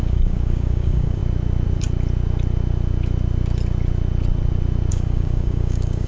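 Close-up eating sounds: chewing spinach salad, then a bite into a chicken wing near the end. A few sharp clicks from a fork against a plastic salad container are heard, over a steady low hum.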